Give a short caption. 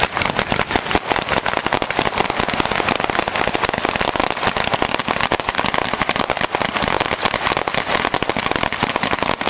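A fireworks display going off in a dense, unbroken run of sharp crackles and pops with no let-up.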